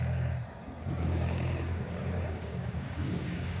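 A motor vehicle's engine running close by: a steady low drone that dips briefly about half a second in, then carries on.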